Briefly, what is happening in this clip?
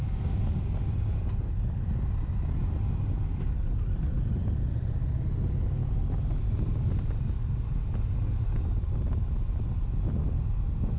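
Motorcycle riding at cruising speed: heavy wind rush on the bike-mounted microphone over the engine running underneath, its pitch shifting a little now and then.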